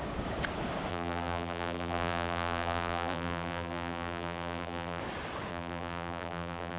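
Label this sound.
stream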